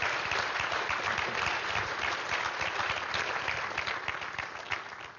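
Audience applauding with many hands clapping, fading away near the end.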